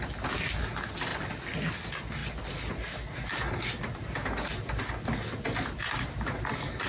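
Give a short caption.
Mostly near silence, with faint rubbing and scattered light clicks and taps from hands twisting and pushing a foam grip cover onto a motorcycle handlebar grip.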